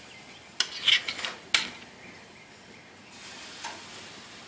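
Marinated pork chops sizzling on a hot gas grill grate, with sharp clicks of metal tongs on the grate about one and two seconds in. The sizzle grows louder from about three and a half seconds in, as another chop goes down on the grate.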